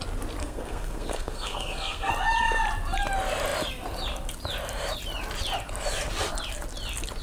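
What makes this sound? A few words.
rooster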